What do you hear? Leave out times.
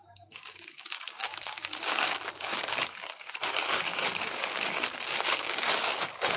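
Thin clear plastic bag crinkling as hands handle it and pull it off a large casserole dish.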